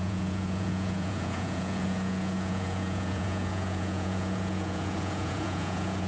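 Rice combine harvester's diesel engine running steadily under load as its crawler tracks push through deep mud.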